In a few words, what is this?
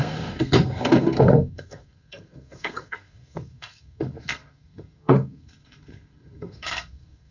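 sewing machine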